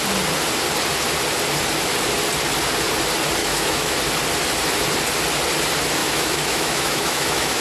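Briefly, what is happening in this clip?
Steady rain falling, heard as an even hiss.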